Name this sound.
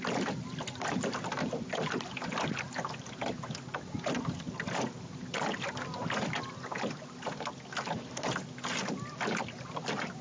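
water lapping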